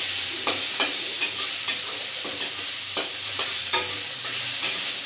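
Ginger-garlic paste and whole spices frying in hot oil in a metal kadai, a steady sizzle, with a spatula scraping and knocking against the pan a dozen or so times as it is stirred.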